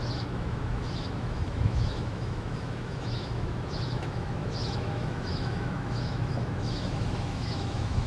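Diesel locomotive rumbling low and steady as the train approaches slowly. Over it, a short high chirp repeats about twice a second.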